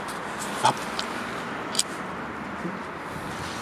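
A steady noisy hiss and rumble with a few short, sharp clicks, the loudest about a second in and another at two seconds.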